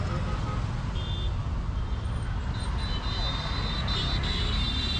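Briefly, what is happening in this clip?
Busy road traffic: a steady low rumble with a crowd of voices, cut by repeated short, high-pitched horn toots.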